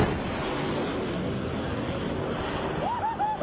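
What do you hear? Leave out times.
Fighter jet blasting past low overhead.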